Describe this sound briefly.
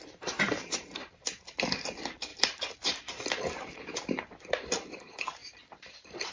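Close-miked mouth sounds of a man biting and chewing a fresh red chili pepper and a steamed bun.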